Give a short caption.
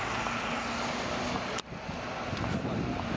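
City street traffic noise.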